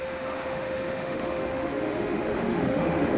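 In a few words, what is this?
vehicle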